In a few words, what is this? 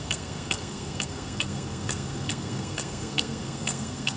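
cuckoo clock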